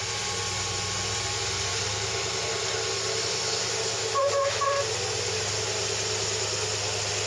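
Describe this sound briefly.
Engine of a modified Land Rover Series off-roader running under load as it crawls up steep slickrock, getting steadily louder as it nears.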